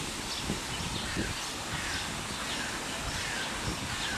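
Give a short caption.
Eurasian coot chicks peeping: short, high calls repeated over and over.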